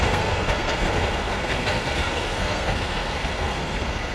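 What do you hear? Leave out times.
ED4M DC electric multiple unit passing at speed: steady, loud running noise from its wheels and running gear, with a few faint whining tones.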